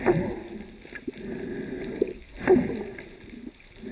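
Muffled underwater water noise picked up by a GoPro in its housing: a steady low drone with two louder swirling surges of water, about two and a half seconds apart, and a few faint ticks.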